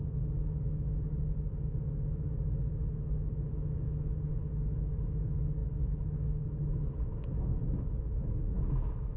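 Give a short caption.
Electric S-Bahn train running at speed, heard from inside the passenger car: a steady low rumble of wheels on the rails with a constant hum from the drive.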